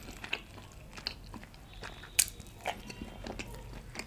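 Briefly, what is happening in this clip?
Close-miked mouth eating sounds: a person chewing Indian flatbread and curry, with many small wet clicks and crackles.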